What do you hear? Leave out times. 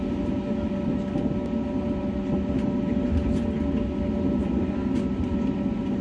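Airliner cabin noise as the plane rolls along the ground: a steady rumble with engine hum and several steady tones.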